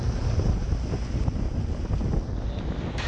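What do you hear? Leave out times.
Wind buffeting an action-camera microphone over the rush and splash of sea water along a boat's hull, with the boat's engine rumbling low underneath.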